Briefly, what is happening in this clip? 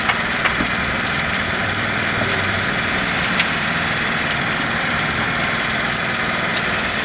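Room-sized fire in a furnished burn cell burning steadily, flames venting out the doorway, with continuous crackling and snapping of burning wood and furnishings over a steady mechanical hum.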